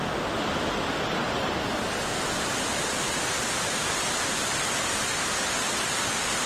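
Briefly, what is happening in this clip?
Fast mountain stream rushing over rocks: a steady, full rush of white water.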